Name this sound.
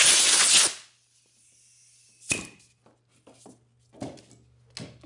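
spray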